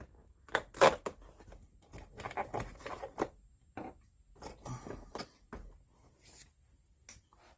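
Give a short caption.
Plastic windows and cardboard of a Disney Doorables Ultimate Mega Peek box being pried open by hand to pull the figures out: irregular sharp crackles and snaps.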